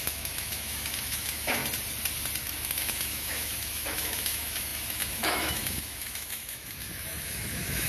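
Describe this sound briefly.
Electric arc welding overhead on a steel ship's hull plate: the arc sizzling steadily over a low steady hum.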